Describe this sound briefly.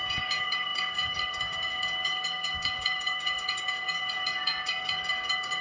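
Dutch level-crossing warning bells ringing rapidly and steadily as the half barriers lower.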